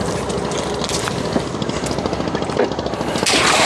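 Small boat engine running steadily with a fast chugging pulse, with a few sharp knocks and a louder rustling, splashy burst about three and a half seconds in.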